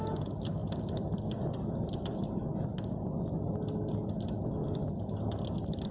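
Steady rumble and clatter of a moving train, heard from inside the carriage. A steady tone stops just under half a second in.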